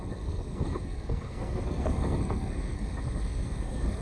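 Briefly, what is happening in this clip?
Wind buffeting the microphone over the steady low rumble of a vehicle driving on a dirt road, with irregular gusts.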